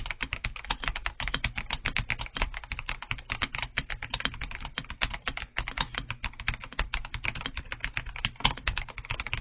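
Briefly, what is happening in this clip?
Continuous fast typing on a RoyalAxe L75 mechanical keyboard with Gateron G-Pro Yellow linear switches and PBT keycaps: a dense, steady run of keystroke clacks.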